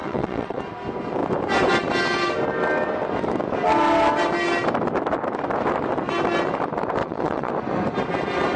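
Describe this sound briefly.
Semi trucks sounding their air horns as they pass, long loud chord-like blasts one after another.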